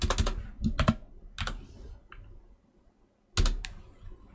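Typing on a computer keyboard: a quick run of key clicks, a pause of about a second, then another short run of clicks.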